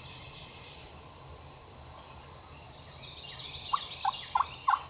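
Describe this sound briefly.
Turkey yelps.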